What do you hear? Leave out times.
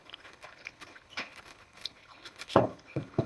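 Budgerigar nibbling at a cardboard edge: faint scattered small clicks and crunches.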